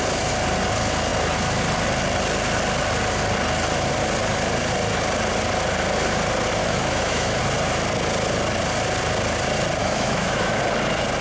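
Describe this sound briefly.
Airbus H135 P3 helicopter, with twin Pratt & Whitney PW206B3 turboshaft engines, running loudly with its rotors turning.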